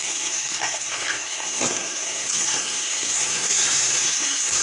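Chopped capsicum, onion and tomato sizzling in hot mustard oil in a metal wok, with a steady frying hiss. A metal spatula stirs them, clinking and scraping against the pan several times.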